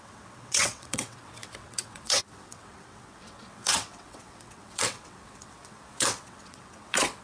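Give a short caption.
Slime being pressed and squeezed by hand, giving off sharp wet clicks and pops as trapped air bursts out.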